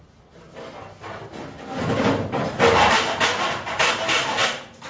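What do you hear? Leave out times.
Sheet-steel filing cabinet being handled and worked at by hand: a shove and a few knocks.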